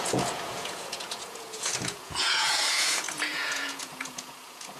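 Light clicks and rustling of PVC pipe and fittings being handled while a freshly cemented joint is held together, with a short hiss of rubbing in the middle.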